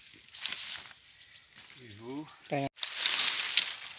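Banana leaves rustling as they are picked up and handled close to the microphone, loudest in the last second. A short voiced sound comes about two seconds in.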